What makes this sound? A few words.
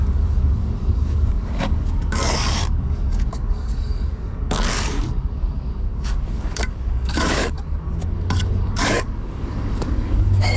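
trowel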